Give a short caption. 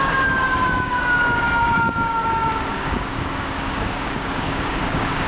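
Fire truck siren winding down.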